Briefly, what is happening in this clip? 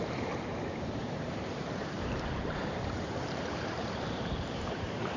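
Steady wind with small lake waves lapping against the shore.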